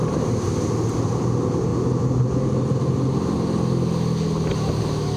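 Motorboat engine running at a steady cruising speed, a low even hum, mixed with wind rushing over the microphone and water noise from the moving hull.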